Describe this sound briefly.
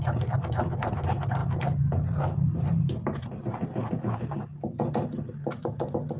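Wooden spatula stirring a thick, sticky moong dal sweet mixture around a pan: quick wet squelching and scraping, over a low steady hum.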